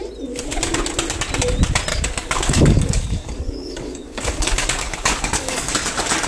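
Domestic pigeons in a loft: quick clattering wing-flaps and rustling, with a heavy thump about two and a half seconds in, over soft low pigeon cooing.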